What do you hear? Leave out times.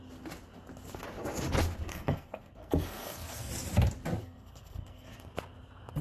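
A cardboard shipping box being opened by hand: a table knife slitting clear packing tape.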